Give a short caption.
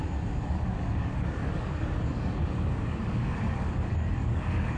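Boeing 737 airliner's jet engines spooling up to takeoff thrust.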